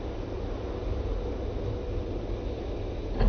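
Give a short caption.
Steady low rumble of an indoor football hall.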